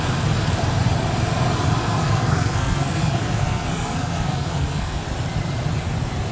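Wind rumbling on the microphone: a steady low buffeting noise with an even hiss above it.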